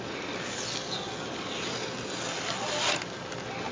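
A silkscreen being peeled up off a freshly printed glass plate: a soft rustling peel, with one sharp click about three seconds in.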